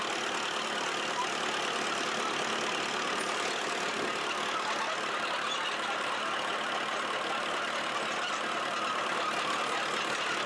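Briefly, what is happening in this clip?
1955 International TD6 crawler's four-cylinder diesel engine running steadily as the crawler drives along, with no break in the sound.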